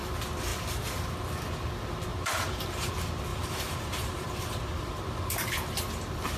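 Water moving and dripping in a tub of ice water as a person settles into it, with one sharp smack about two and a half seconds in and a few faint clicks near the end.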